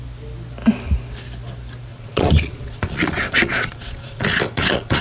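Plastic cutting mats being handled: a sharp knock about two seconds in, then a quick run of short strokes, several a second, near the end, over a low steady hum.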